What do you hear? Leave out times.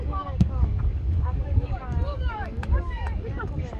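Distant shouts and calls from several voices at a youth football match, overlapping, over a steady low rumble. A few sharp knocks cut through.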